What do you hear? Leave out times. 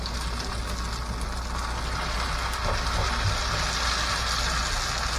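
Shredded potato pancake batter sizzling steadily in hot oil in a frying pan while a spoon spreads and presses it flat.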